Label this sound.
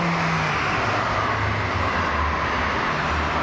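scooter engine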